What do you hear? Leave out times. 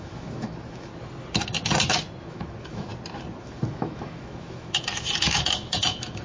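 Small screws being set by hand into the holes of a Chrysler 727/904 automatic transmission valve body.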